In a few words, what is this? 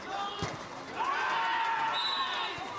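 voices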